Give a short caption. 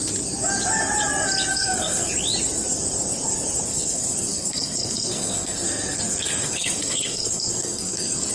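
Morning countryside sounds: a steady high-pitched shrill of insects throughout.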